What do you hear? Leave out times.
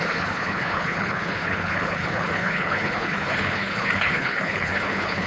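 Long-reach demolition excavator's diesel engine running steadily, under a dense crunching noise and scattered clatter of concrete debris as its hydraulic crusher jaws break into the building.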